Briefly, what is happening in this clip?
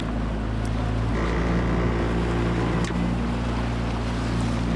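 Boat engine running steadily, with the rush of wind and water alongside.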